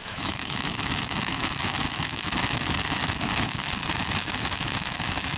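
Campfire of split kindling with a dry bird's-nest tinder bundle catching and burning, a dense crackle over a steady rushing noise that sets in about half a second in.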